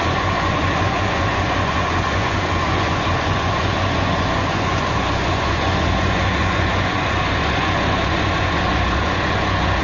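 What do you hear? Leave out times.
Tractor engine running steadily while its front-end loader takes the weight of the rear of another tractor by a chain on the wheel.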